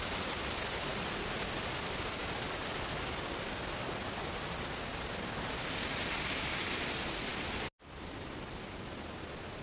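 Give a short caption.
A waterfall splashing onto rocks beside a river rushing through rapids: a loud, steady, unbroken wash of falling and churning water.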